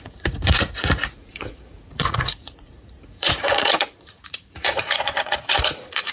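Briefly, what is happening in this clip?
Small plastic Playmobil pieces being handled and stickers peeled from their sheet and pressed on.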